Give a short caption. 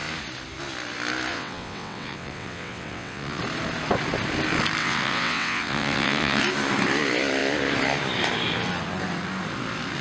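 Several motocross dirt bike engines revving hard and backing off as the bikes race over the track, their pitch rising and falling again and again.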